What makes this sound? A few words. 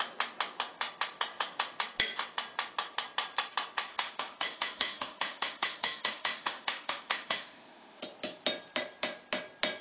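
hammer on anvil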